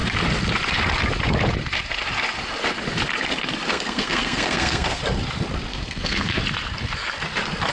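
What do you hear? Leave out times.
Mountain bike descending a rocky trail over loose slate: wind buffeting the microphone, with the constant clatter and crunch of tyres and frame over rocks and scree.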